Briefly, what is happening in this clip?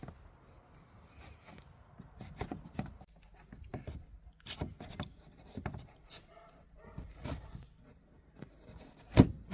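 Handling noise of hard plastic car bumper parts: irregular knocks and scrapes.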